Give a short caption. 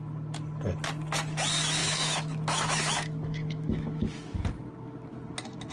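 Hand-tool work on a metal red dot mount as it is pushed further into a pistol slide.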